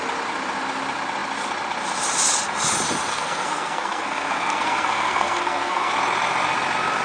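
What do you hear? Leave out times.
Fire rescue truck's diesel engine idling steadily.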